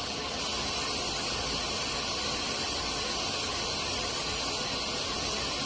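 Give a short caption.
Fiber laser engraving machine running as it engraves a polymer handgun grip: a steady, even hiss with a high, thin edge that does not change.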